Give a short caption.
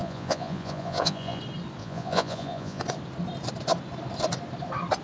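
A crinkle-cut knife chopping fresh ginger on a wooden cutting board.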